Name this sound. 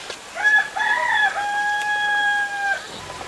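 rooster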